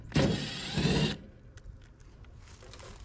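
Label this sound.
cordless driver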